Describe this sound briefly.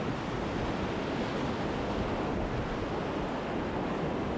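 Whitewater rapid rushing steadily around an open canoe running it, heard close to the water, with some wind buffeting the microphone.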